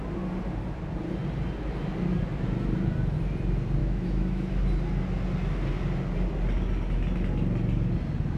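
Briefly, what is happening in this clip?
A steady low rumble with a wavering engine-like drone, as of motor vehicles running.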